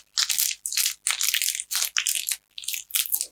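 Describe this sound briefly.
Plastic piping bag crinkling and crackling as it is squeezed and folded by hand to press slime out: a dense run of short, sharp crackles with brief pauses between them.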